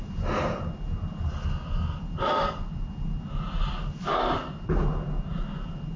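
A person breathing audibly close to the microphone: three heavy breaths about two seconds apart, followed by a single sharp knock a little after the third. A faint steady high whine runs underneath.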